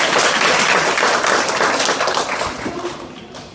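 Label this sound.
applause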